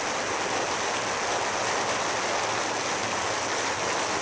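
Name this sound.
firecrackers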